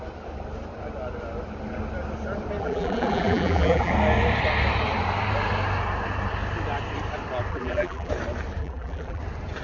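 A vehicle passes on the highway: a rumble and tyre noise build to a peak about three and a half to four and a half seconds in, then fade.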